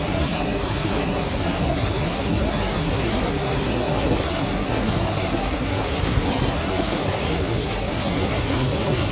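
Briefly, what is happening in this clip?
Tall waterfall plunging down a rock face into a rock pool: a steady, heavy rush of falling water with no let-up.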